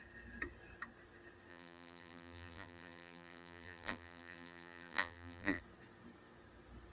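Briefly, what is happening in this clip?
Metal spoon clinking against the inside of a ceramic tea mug while stirring: a handful of separate sharp clinks, several with a brief ring.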